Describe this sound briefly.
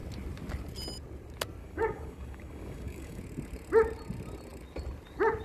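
A dog barking: a quick run of three barks.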